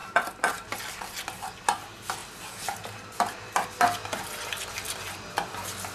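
A spoon stirring a thick, creamy dip in a stainless steel bowl, with irregular clinks and scrapes of spoon against the bowl.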